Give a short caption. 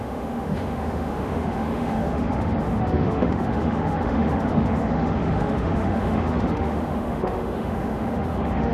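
Mechanical noise in a crash-test hall.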